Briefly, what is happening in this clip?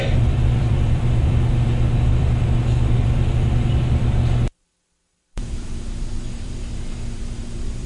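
Clemex Powder Disperser running with a steady low hum from its vacuum pump.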